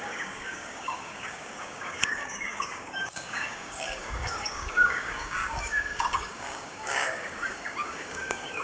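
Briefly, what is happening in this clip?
Forest birds chirping and calling, with many short notes scattered throughout. A few low rumbles come and go underneath.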